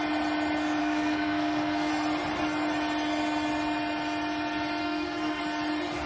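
Arena goal horn blowing one long, steady blast over a cheering crowd, signalling a home-team goal.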